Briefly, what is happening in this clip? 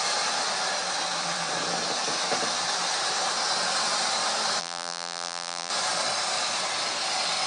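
Model railway train running on the track.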